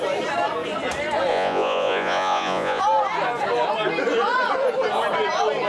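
Several people talking at once: overlapping conversation in a small group, with no single voice standing out.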